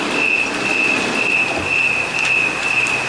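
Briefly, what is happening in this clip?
A cricket chirping steadily.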